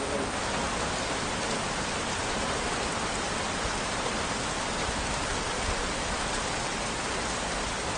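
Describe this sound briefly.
Heavy rain falling steadily, an even dense hiss.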